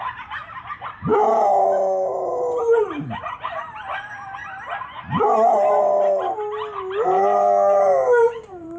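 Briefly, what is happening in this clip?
A coyote pack yipping and howling in a dense, high, wavering chorus.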